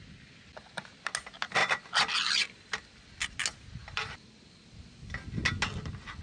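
A spoon scraping soft food out of a small plastic tub onto a plastic dish, heard as a run of sharp clicks and short scrapes with a longer rasping scrape a little before the midpoint, then a few dull knocks near the end.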